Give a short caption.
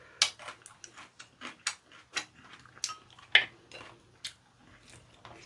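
Chopsticks clicking and tapping against ceramic rice bowls and plates, many short sharp clicks at irregular intervals, with soft chewing of fried chicken and rice between them.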